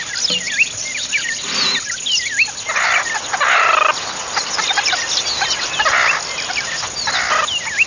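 Small animals calling: many short, high chirps and whistles, several a second, with a few longer, harsher raspy calls in between.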